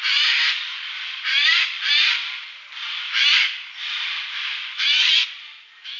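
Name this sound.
jay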